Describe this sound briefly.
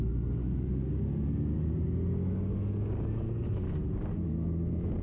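Motorcycle engine running under way.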